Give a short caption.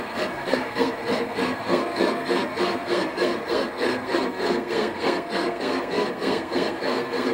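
Lathe boring a cast-iron cylinder with a between-centres boring bar on slow power feed.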